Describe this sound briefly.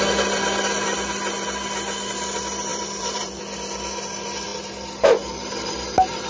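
WEN 3959 9-inch benchtop band saw running with a steady motor hum while its blade cuts through a small piece of wood.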